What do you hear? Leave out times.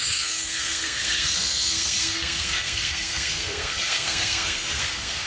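Wind rumbling on the microphone of a moving bicycle, with road and traffic noise.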